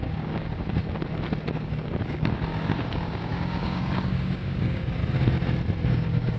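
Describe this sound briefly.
Kawasaki ER-6n's 649 cc parallel-twin engine running on the move, its note climbing under throttle and dropping back at gear changes several times.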